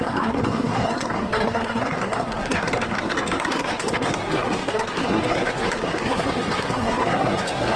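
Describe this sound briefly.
Chevrolet Silverado pickup's engine running as its front-mounted plow blade pushes and scrapes snow along frozen ground, with steady crunching and many small crackles of snow and grit under the blade and tyres.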